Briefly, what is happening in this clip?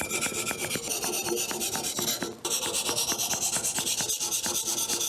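Handheld whetstone scraped rapidly back and forth along the wetted steel blade of a Korean sickle (nat), sharpening the edge.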